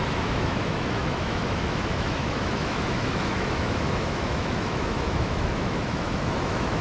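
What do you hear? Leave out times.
Ocean surf breaking and shallow seawater washing around a rock at the waterline.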